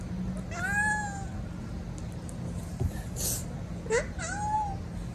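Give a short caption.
Meowing.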